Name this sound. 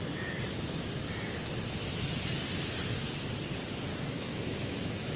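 surf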